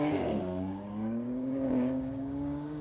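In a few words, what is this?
car engine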